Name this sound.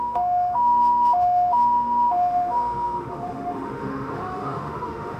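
siren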